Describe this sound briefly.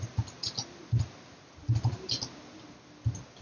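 Typing on a computer keyboard: a string of irregular key clicks and soft key-bottoming thumps in short bursts with brief pauses.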